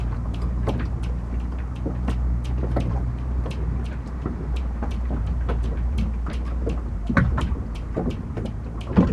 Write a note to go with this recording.
squeaking pontoons and whipping ropes on a yacht